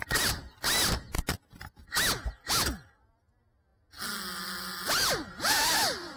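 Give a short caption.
FPV quadcopter motors whining, the pitch rising and falling with the throttle.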